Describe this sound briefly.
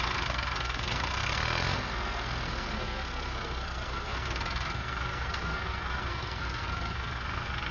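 Diesel engines of a Sonalika tractor and a JCB backhoe loader running under heavy load as the tractor strains to haul a trolley full of soil while the backhoe pushes it from behind.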